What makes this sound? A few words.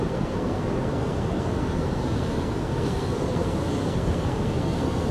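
traffic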